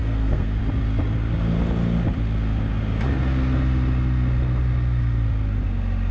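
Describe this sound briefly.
BMW GS motorcycle's boxer-twin engine pulling and easing off through a run of bends, its pitch climbing and falling several times, over a steady rush of wind and road noise.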